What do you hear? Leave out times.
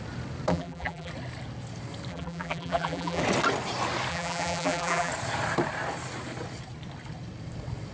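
A double-bladed paddle stroking through calm water beside a plastic canoe.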